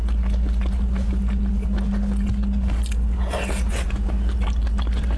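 Close-miked eating of a dumpling: wet mouth clicks and chewing, with a louder bite about three seconds in. A steady low hum runs underneath.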